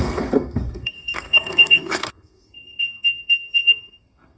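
A wooden drawer sliding open, then an Apple AirTag on a key ring playing its find-me sound: a run of quick high-pitched beeps with keys clinking as they are picked up, and a second run of beeps after a short pause. The AirTag is pinging because Siri was asked to find the keys.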